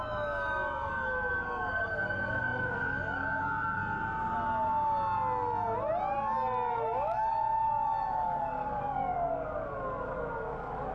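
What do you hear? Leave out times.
Several Super GT racing cars braking hard into a chicane, their engine notes overlapping. Each note holds high, slides down, and jumps back up with each downshift.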